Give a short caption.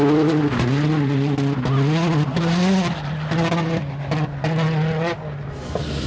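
Rally car engine revving hard, its pitch rising and dropping over and over as the throttle comes on and off, with several sharp cracks from the exhaust among the revs.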